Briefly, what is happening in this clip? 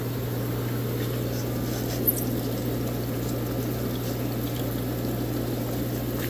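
Steady bubbling and splashing of water from air-driven sponge filters aerating a rack of aquariums, with a constant low hum underneath.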